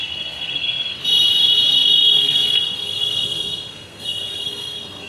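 A shrill, steady buzz that swells up about a second in, holds for a couple of seconds, drops away, then returns briefly before fading near the end.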